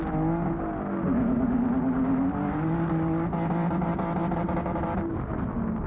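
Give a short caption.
Hyundai Genesis Coupe engine revving up and down again and again as the car is drifted on a wet surface. The pitch sweeps repeatedly between low and high, sometimes holding high briefly.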